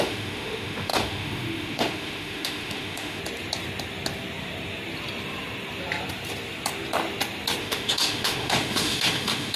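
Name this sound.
kitchen tapping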